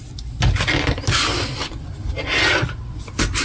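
Cardstock and paper pieces being handled and rubbed against a cutting mat: rustling and scraping, with a few light knocks.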